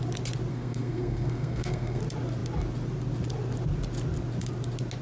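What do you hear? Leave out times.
Small, irregular metallic clicks and ticks of a steel lock pick working the pin tumblers of a brass padlock, over a steady low hum.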